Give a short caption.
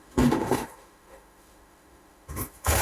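Handling knocks and rustling from an opened mechanical weighing scale and its casing.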